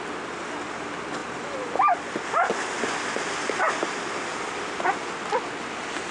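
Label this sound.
dog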